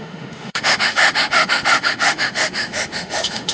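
A dog panting rapidly close to the microphone, about six breaths a second, starting about half a second in.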